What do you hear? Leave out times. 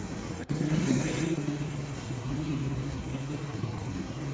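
City street traffic.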